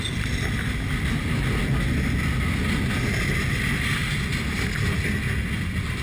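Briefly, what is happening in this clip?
Freight train cars rolling past close by: a steady rumble of steel wheels on the rails.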